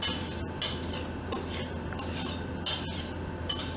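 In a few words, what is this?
mixing bowl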